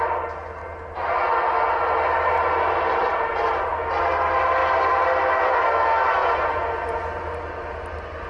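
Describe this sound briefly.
Ex-Burlington Northern SD60M freight locomotives sounding the air horn in long blasts.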